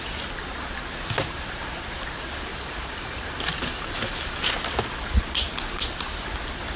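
Wooden sticks being handled: a few sharp snaps and knocks over a steady outdoor hiss. There is one loud crack about a second in, and a cluster of quick clicks and snaps in the second half.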